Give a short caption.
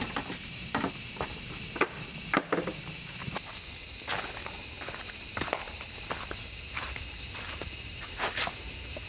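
A steady, high-pitched chorus of insects chirring, with scattered sharp knocks and clicks of camp gear and a wooden table being handled and set up.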